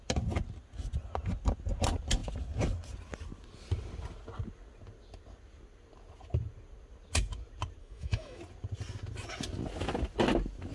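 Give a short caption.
Metal seat-belt latch plates and buckles clicking and clattering in a string of sharp clicks and clanks.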